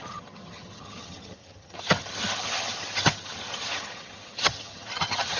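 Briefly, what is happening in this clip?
A long-handled hoe chopping into an earth bank.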